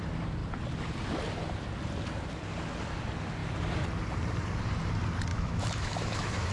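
Small waves washing over a sandy shoreline, with wind buffeting the microphone in a steady rumble. Near the end, short splashes as a fluke is grabbed in the shallow water.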